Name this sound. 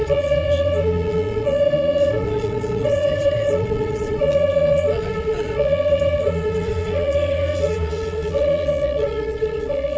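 siren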